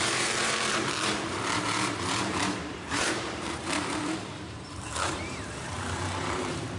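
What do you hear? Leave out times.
Monster truck's supercharged V8 revving up and down repeatedly as the truck throws wheelies on the dirt arena floor.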